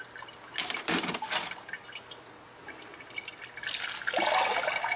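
Water poured from a plastic jug splashing over a tumbled rock and into a sieve bucket of rocks, starting about four seconds in. A few sharp clicks and drips come about a second in.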